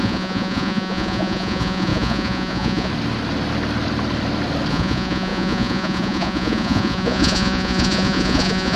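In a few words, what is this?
outboard motor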